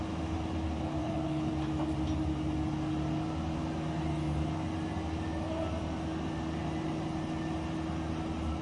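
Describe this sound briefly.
Cat 305E2 mini excavator's diesel engine running steadily as the boom and bucket are worked.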